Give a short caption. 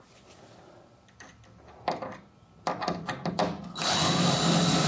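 Cordless drill driving a screw into a plywood wall panel: a few knocks and clicks.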